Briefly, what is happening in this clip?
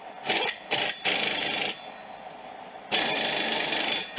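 Impact wrench running down the axle nut on a new front wheel hub assembly in short bursts.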